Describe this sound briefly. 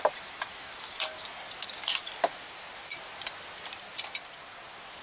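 Light metal clicks and taps as the parts of a Game Junior #1 camp stove are handled and fitted together, irregular and scattered.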